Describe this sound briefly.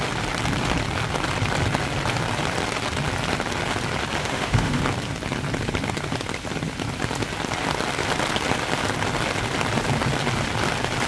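Heavy rain shower pouring steadily onto leaves and a paved path, a dense, even hiss.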